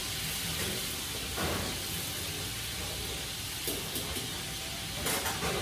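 Steady roar of commercial wok burners and the overhead kitchen extraction hood, with a few metal clanks of woks and utensils about one and a half seconds in and again around five and a half seconds in.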